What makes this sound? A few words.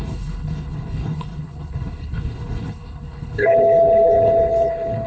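car warning chime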